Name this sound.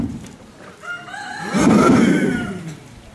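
rooster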